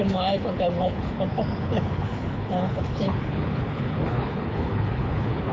Wollankstraße, Berlin, Deutschland - Wollankstraße, Berlin - cosy talk about ancient times in front of a supermarket bread shop
Wollankstraße, Berlin - cosy talk about ancient times in front of a supermarket bread shop. Three elderly residents talk about the games they used to play outside on the streets when they were children. They conclude that increased road traffic may be one of the reasons why hopscotch, whip tops and kites are mostly outdated among children nowadays.
[I used the Hi-MD-recorder Sony MZ-NH900 with external microphone Beyerdynamic MCE 82]
Wollankstraße, Berlin - Gespräch über vergangene Zeiten, vor dem Bäcker des Supermarkts. Drei ältere Einwohner erinnern sich an die Spiele, die sie als Kinder draußen auf den Straßen spielten. Die heutigen Kinder tun ihnen leid: Sicher liege es auch am gestiegenen Verkehrsaufkommen, dass Hopse, Trieseln und Drachensteigen nun weitgehend der Vergangenheit angehören.
[Aufgenommen mit Hi-MD-recorder Sony MZ-NH900 und externem Mikrophon Beyerdynamic MCE 82]